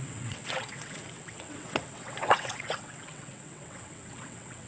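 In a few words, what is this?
water splashing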